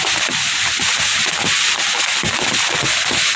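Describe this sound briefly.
Steady rain falling on leaves and floodwater, a dense patter of drops.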